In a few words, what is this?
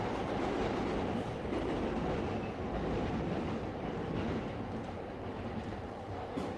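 train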